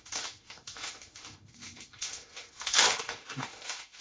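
Foil Pokémon card booster pack crinkling as it is cut with a knife and pulled open, a run of short rustles with the loudest about three seconds in.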